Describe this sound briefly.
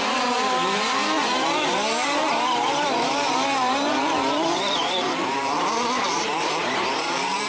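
Several 1:5-scale petrol RC cars' small two-stroke engines racing together, each pitch rising and falling as the cars rev up on the straights and back off into the corners.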